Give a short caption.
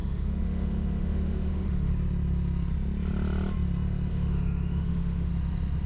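Honda Monkey's small single-cylinder four-stroke engine through a Takegawa Z-style aftermarket muffler, revving up and easing off repeatedly as the mini-bike rides along and past.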